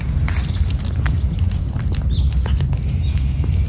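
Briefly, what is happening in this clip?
Stray cat eating cat food, its chewing heard as scattered sharp clicks over a steady low outdoor rumble.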